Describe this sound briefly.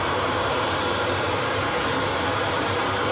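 Aircraft engine running steadily at a loud, constant level, a dense even roar with a faint high whine and no change throughout.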